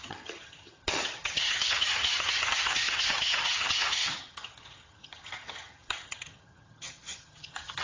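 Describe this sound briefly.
Aerosol can of Rust-Oleum 2X Ultra Cover flat white primer spraying: two long hisses.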